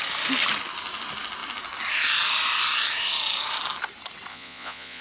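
Small battery-powered Magic Tracks toy car whirring, its motor and plastic wheels running on plastic track. The whirring fades about a second in and swells again in the middle. Near the end come a couple of sharp plastic clicks as the car is handled.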